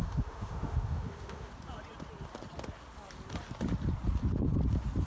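Hoofbeats of a show-jumping horse cantering on sand footing, a run of dull low thuds that grow louder near the end.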